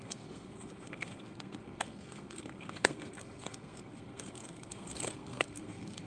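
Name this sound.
room ambience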